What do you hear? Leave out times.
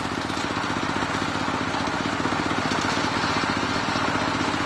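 Homemade circular saw bench running steadily, its engine-driven blade spinning with a constant mechanical hum.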